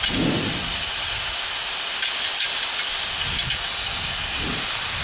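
Steady hiss of airflow and air conditioning on a Boeing 737 MAX flight deck in descent, with several sharp clicks scattered through it, the loudest about two and a half seconds in.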